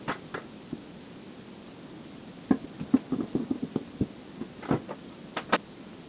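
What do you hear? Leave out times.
Light metallic clicks and taps of steel pliers and a small metal ring against a rusty steel block.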